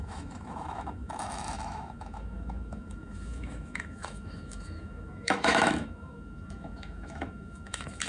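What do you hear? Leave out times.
Posca paint marker tip scratching faintly on paper.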